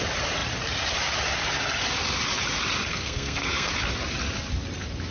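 Hand saw cutting through a tầm vông bamboo culm, a steady rasping noise that grows louder in the middle of the cut.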